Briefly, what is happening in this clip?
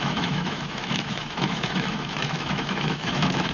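Steady rain falling, with many individual drops ticking sharply close by over an even hiss.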